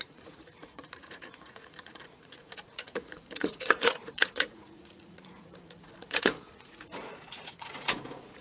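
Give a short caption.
Hand tools and small screws clicking, tapping and clinking against a Husqvarna 350 chainsaw as it is taken apart to remove the handle. The taps come irregularly, in several short clusters.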